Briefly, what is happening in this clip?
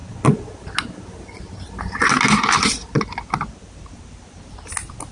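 Small plastic clicks and scuffs as the battery is pressed into a ZTE pocket Wi-Fi router and its plastic back cover is snapped shut.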